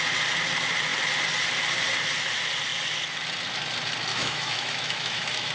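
Metal lathe boring out the bore of a cast cylinder head with a boring bar: a steady cutting hiss with a high whine over the lathe's running drone. The cutting sound stops about three seconds in as the tool leaves the bore, and the lathe runs on with one soft knock about a second later.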